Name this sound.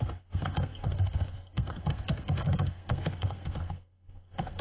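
computer keyboard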